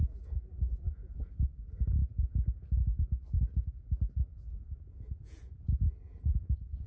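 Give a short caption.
Irregular low thumps and rumble on a handheld phone's microphone, the kind of buffeting that wind and handling while walking put on the mic, with a few sharp clicks mixed in.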